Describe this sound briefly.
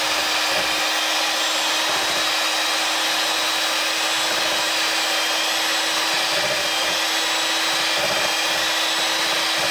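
Handheld electric mixer running steadily on its first (low) speed, its beaters whisking chocolate mousse filling mix and milk in a glass bowl: a steady motor hum with a high whine.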